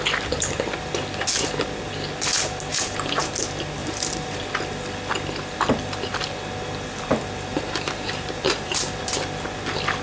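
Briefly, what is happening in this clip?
A person biting and chewing fried fish.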